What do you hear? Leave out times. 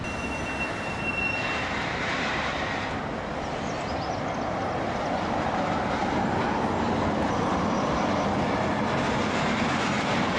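Freight train of heavy-duty flatcars carrying oversized loads rolling slowly across a steel bridge.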